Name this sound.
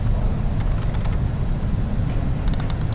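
computer keyboard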